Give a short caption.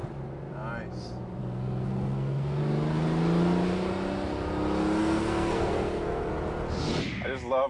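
Supercharged air-cooled flat-six of a 1995 Porsche 911 Carrera 2 (993), heard from inside the cabin while accelerating.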